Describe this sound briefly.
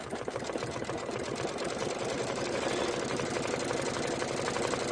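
Computerized embroidery machine stitching out a design in the hoop: a steady, rapid run of needle strokes.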